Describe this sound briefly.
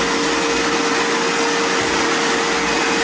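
Several robot vacuums running together, a steady whirring hum of their motors.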